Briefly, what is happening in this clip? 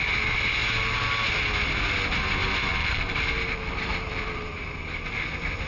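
Motor scooter's small engine running on the road, its pitch rising and falling with the throttle, with wind rushing over the microphone.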